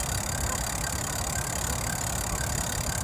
Tempelhofer Feld, Berlin - wind wheel
improvised wind wheel turning and clicking in a fresh wind from south west
(PCM D50)